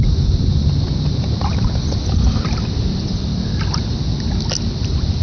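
Shallow lake water moving around hands and a released carp, with wind rumbling on the microphone. One sharp knock comes shortly after the start and a smaller one near the end.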